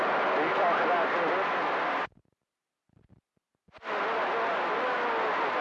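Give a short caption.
CB radio receiver on channel 28 open on a weak long-distance skip signal.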